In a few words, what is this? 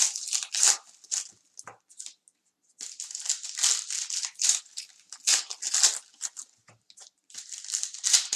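card packs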